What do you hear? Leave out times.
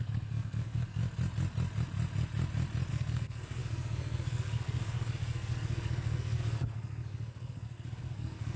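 A 2020 Kawasaki Ninja ZX-10R's inline-four engine idling steadily through a Yoshimura R-11 aftermarket exhaust, with no revving. The level changes abruptly a few times.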